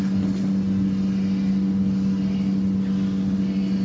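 Steady machine hum from running shop equipment: one constant low drone with fainter higher tones above it, unchanging in pitch and level.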